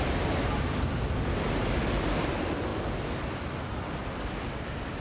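Tornado wind: a loud, even rushing noise that fades slowly.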